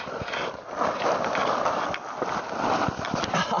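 Nylon tent fabric rustling and scuffing as people crawl in through the tent doorway.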